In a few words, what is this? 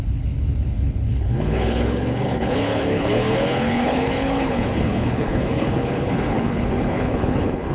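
truck engine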